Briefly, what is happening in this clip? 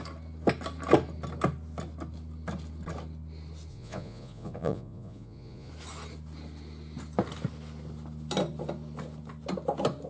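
Metal clinks and scrapes as a steel pinch weld clamp is handled and fitted.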